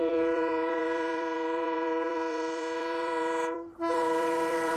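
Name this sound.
train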